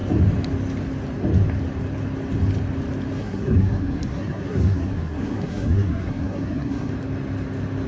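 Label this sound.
hum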